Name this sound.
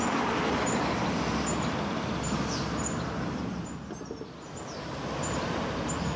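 tram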